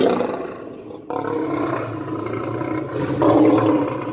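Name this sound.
lion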